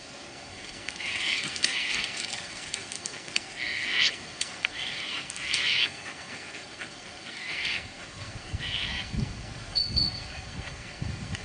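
A series of about seven short, harsh animal calls at irregular intervals. Near the end there is low rustling and crunching, as of movement through brush and grass.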